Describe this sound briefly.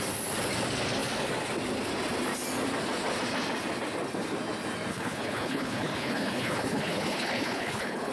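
Norfolk Southern SD70ACe diesel locomotive sounding its multi-chime air horn in a run of long blasts as it approaches.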